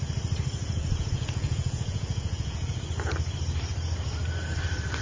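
Gusty wind buffeting the microphone, a low rumble that flutters constantly.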